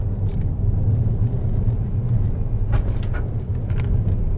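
Steady road and engine rumble inside a moving Ford Fiesta ST's cabin, with a few short scraping knocks about three and four seconds in: the wide, square-shouldered semi-slick front tyre catching the top of the inner wheel guard.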